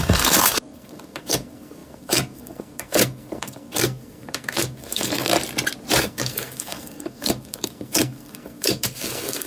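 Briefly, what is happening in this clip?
Hands stretching and kneading thick slime, making dense, continuous crackling and crinkling.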